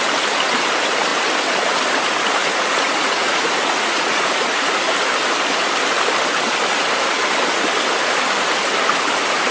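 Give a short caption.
Steady, unbroken rush of flowing water, like a stream, from a nature-sounds recording.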